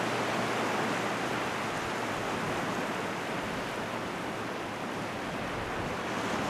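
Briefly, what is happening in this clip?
Small sea waves breaking and washing up a flat sandy shore.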